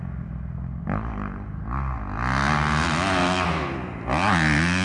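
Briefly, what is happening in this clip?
Kawasaki motocross bike's engine revving up and down as the rider works the throttle around the track.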